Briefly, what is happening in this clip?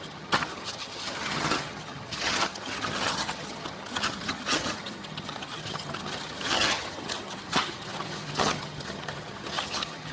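Newspaper wrapping crinkling, rustling and tearing as hands pull it off a packed plant, in a long string of irregular crackles.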